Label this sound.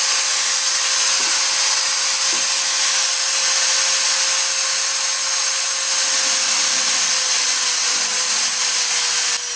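electric drill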